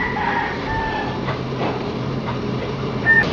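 A rooster crowing faintly, one crow of about a second and a half. Near the end comes a short beep.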